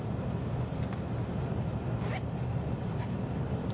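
Steady low rumble inside the cabin of a Toyota Land Cruiser 80, with a few faint rustles.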